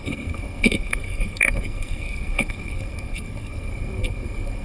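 Muffled underwater noise picked up through a waterproof action-camera housing: a low steady rumble with scattered small clicks, and one sharp, loud click about one and a half seconds in.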